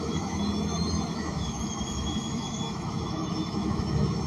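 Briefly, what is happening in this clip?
Cabin sound of a 2020 ENC Axess transit bus under way with no air conditioning running: its Cummins Westport L9N natural-gas engine and Voith automatic transmission running steadily, a low, even drone.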